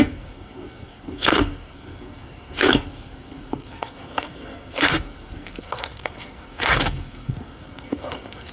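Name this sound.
slime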